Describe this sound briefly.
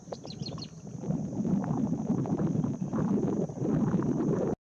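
Outdoor field ambience: a rough, rumbling noise throughout.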